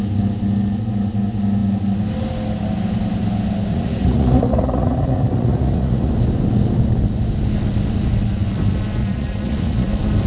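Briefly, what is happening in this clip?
Multirotor drone's electric motors and propellers buzzing steadily, heard from its onboard camera.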